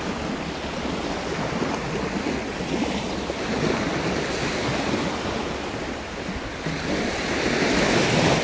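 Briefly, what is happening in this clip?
Small sea waves washing onto a sandy shore.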